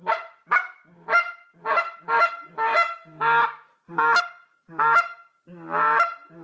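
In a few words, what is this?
goose call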